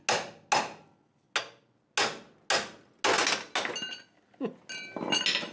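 Hammer blows on steel, about two a second, struck to separate a stuck, crusty ball joint from the suspension. Near the end come ringing metal clinks and a rattle.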